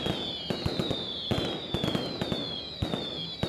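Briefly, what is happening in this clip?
Fireworks going off in a rapid, unbroken string of bangs and crackles. Many short whistles, each falling in pitch, overlap on top of the bangs throughout.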